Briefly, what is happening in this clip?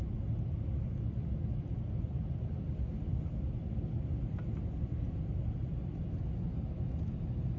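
Steady, even cabin rumble of a Finnair airliner in flight on its approach, the noise of the jet engines and the airflow heard from inside the cabin, deep and without change.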